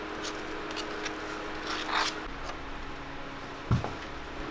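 Metal spatula scraping and spreading whipped cream across a waffle, in short rubbing strokes, with a single sharp knock about four seconds in, over a steady electrical hum.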